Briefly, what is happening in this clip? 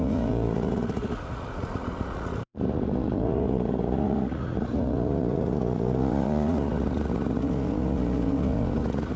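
Motorcycle engine running under changing throttle on a trail ride, its pitch rising and falling with the revs.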